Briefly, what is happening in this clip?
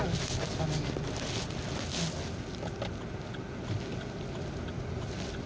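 Steady low road and engine noise heard inside a moving car's cabin.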